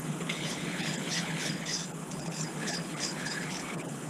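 Fishing reel being worked as the rod is lifted and reeled: faint, scratchy bursts of clicking and whirring, two or three a second, starting about half a second in, over a low steady hum.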